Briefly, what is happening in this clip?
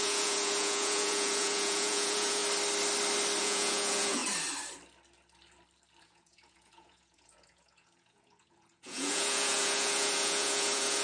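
Portable electric pressure washer running, its motor-pump hum and water jet spraying the evaporator coil of a split air conditioner's indoor unit.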